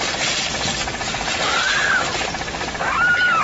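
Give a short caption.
Newborn Snowshoe Siamese kitten mewing.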